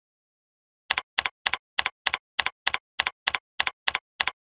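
Computer keyboard keystrokes: a run of evenly spaced, identical clicks, about three a second, starting a little over half a second in.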